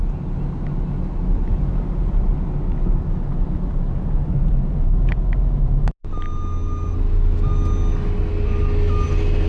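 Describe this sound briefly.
Car interior road noise while driving: a steady low rumble of engine and tyres.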